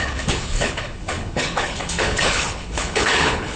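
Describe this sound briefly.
Scattered metallic knocks and clanks of steel tent-frame tubing and poles being handled while the arched frame is held up and propped.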